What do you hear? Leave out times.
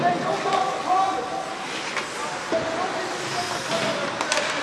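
Ice hockey play in an indoor rink: a scatter of sharp cracks and knocks from sticks, puck and bodies hitting the boards.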